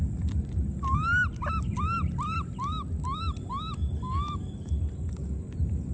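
Baby macaque crying: a run of about nine short rising-and-falling squeals, about three a second, then a pause and one more cry near the end, over a steady low rumble.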